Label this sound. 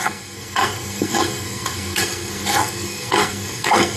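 spatula stirring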